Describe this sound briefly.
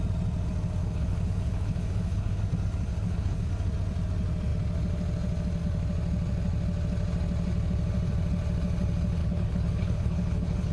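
Yamaha V Star 1300's V-twin engine running at low road speed as the motorcycle rolls along, a steady low rumble throughout.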